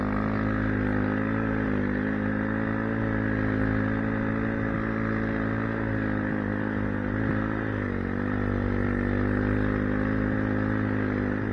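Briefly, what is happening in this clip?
Timbersled snow bike's dirt-bike engine running under steady throttle while riding, its pitch wavering slightly.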